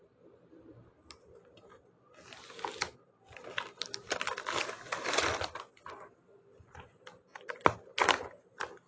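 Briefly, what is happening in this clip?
Crinkly plastic wrapper of a sweets packet rustling and tearing as the packet is opened and the plastic tray inside is handled.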